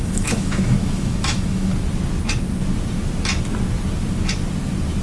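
A clock ticking once a second, sharp and even, over a faint steady low hum.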